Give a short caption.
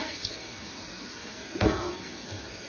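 Kitchen tap running steadily into the sink as dishes are washed.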